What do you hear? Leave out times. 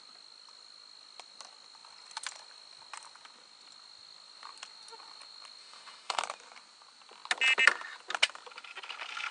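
A steady high-pitched drone like an insect trill.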